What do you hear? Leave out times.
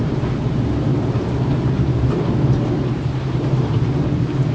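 Steady rain with a continuous low rumble of thunder, and faint drop ticks over the top.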